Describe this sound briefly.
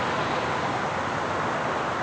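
Boeing 777 jet engines heard from behind as the airliner flies away on approach with its gear down: a steady rush of jet noise that slowly fades, the higher hiss thinning out first.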